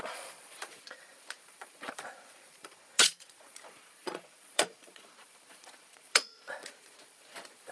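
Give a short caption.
Thin galvanized steel lid of a soldered ammo tin being torn open with locking pliers: metal scraping and tearing in short stretches, with sharp clicks and snaps.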